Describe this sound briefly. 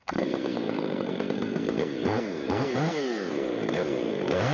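Big two-stroke Stihl MS 660 clone chainsaw on a 36-inch bar. After a brief quiet it revs up and down in quick blips.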